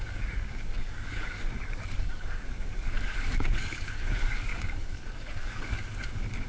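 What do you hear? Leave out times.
Lake water sloshing and splashing as a seine net on wooden poles is hauled through shallow water by wading men and pulled to shore, heard muffled through a waterproof action-camera housing at the waterline, with a steady low rumble and a few sharp knocks.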